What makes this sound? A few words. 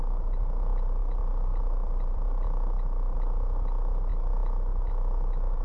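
train crash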